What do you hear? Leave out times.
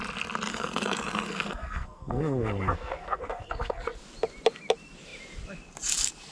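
Hot water poured from a camping-stove pot into a wooden cup of instant cappuccino powder.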